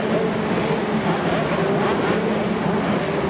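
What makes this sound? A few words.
dirt bike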